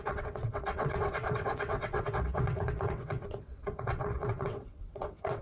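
A coin scratching the coating off a paper scratch-off savings challenge card in quick rubbing strokes, with a few louder, separate strokes near the end.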